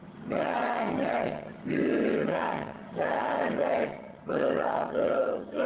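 Crowd of protesters chanting a slogan in unison, four shouted phrases of about a second each in a steady rhythm.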